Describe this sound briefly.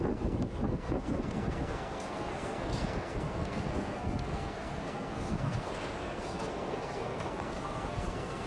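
Busy outdoor crowd ambience.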